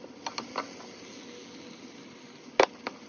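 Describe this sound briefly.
A wooden spoon stirring and scraping a fava-bean, tomato and onion mixture in a frying pan, with a faint sizzle and repeated sharp taps and clicks of the spoon against the pan.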